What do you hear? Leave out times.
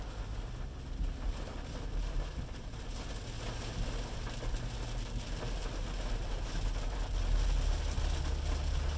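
Heavy rain pelting a car's roof and windshield, heard from inside the cabin over the steady low rumble of the engine and tyres on the wet road.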